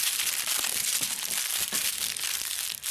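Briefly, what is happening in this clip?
A kitten chewing and batting a crinkly blue foil ball toy.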